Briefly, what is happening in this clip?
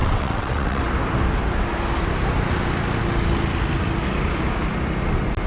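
Street traffic noise: motor vehicles running and passing, over a steady low rumble.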